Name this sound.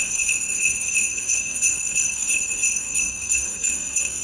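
jingle bells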